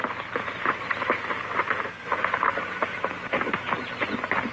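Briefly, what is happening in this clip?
Horse hoofbeats as a rider rides at speed over rough, rocky ground: a fast, irregular clatter of hooves.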